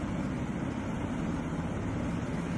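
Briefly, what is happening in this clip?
Steady drone of military helicopter rotors and engines, an even rushing noise that holds at one level with no change.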